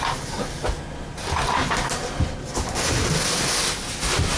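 Thin plastic bag rustling and crinkling as it is pulled out and handled, loudest in the second half, with a couple of light knocks about two seconds in.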